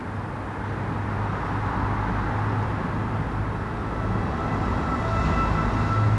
Contención Island Day 14 inner north - Walking to the sounds of Contención Island Day 14 Monday January 18th
High Street St Nicholas Avenue
People come to the machine
to pay for parking
Roofers unload ladders
and climb onto the roof
one appears above the roofline
standing on the flat roof of a loft extension
Two runners go/come
from the terraced houses behind me
A flock of racing pigeons flies overhead
North East England, England, United Kingdom, 18 January 2021